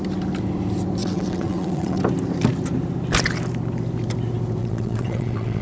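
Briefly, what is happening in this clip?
A hooked crappie being landed: light water splashing and handling scrapes.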